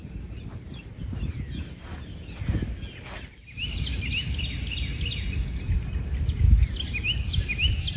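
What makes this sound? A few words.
golf club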